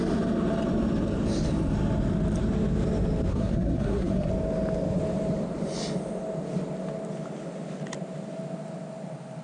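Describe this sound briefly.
Steady rumble of road traffic with a faint hum, slowly fading away.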